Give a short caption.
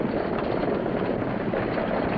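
Horse-drawn stagecoach rolling up the dirt street and pulling to a stop.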